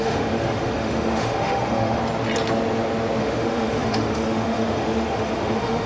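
A steady mechanical hum fills the room, with a few faint taps and clicks as the steel bench plates and a bolt are handled.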